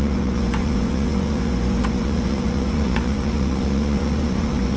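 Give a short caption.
Steady electrical hum made of several unchanging tones, with a few faint clicks here and there.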